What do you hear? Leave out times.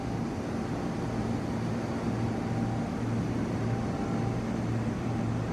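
Diesel engine of an INKA CC 300 diesel-hydraulic locomotive running steadily with a low hum.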